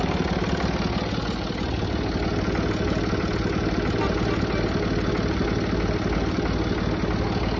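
Kubota M1-55 tractor's three-cylinder diesel engine idling steadily, with the slightly rough note typical of this three-cylinder engine.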